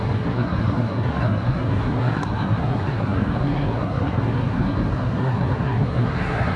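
Steady city-street ambience: a low rumble with a faint, thin high whine over it. It cuts off abruptly near the end.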